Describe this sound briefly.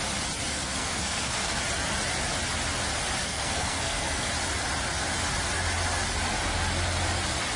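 High-pressure water jets of a touchless car wash rinsing foam off a car, a steady hiss of spray striking the body.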